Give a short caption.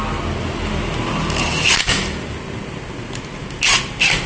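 Sharp metallic clicks and knocks of angle grinder parts being fitted together, some in quick groups of two or three, with short whirs of a small cordless driver running screws into the grinder's gear housing.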